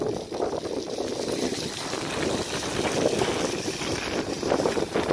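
Strong wind buffeting the microphone: a steady, gusty rumble.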